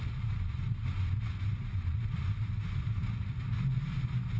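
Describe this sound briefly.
Wind buffeting an action camera's microphone.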